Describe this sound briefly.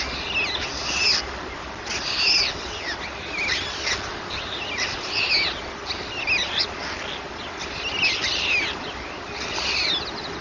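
Small songbirds chirping and singing, a steady run of short, high, quick chirps one after another with brief pauses.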